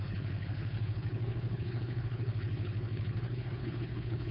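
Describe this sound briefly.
A 1991 Subaru Loyale's flat-four engine cold-started after sitting a long while.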